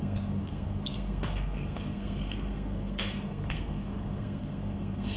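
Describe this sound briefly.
Close-up eating of KFC fried chicken: wet smacks, chewing and the crackle of fingers tearing the meat and crispy skin, as irregular short clicks. A steady low hum runs underneath.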